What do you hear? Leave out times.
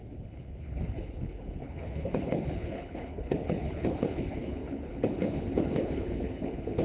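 Electric commuter train rolling slowly along the adjacent track, a heavy rumble with repeated clacks of the wheels over rail joints.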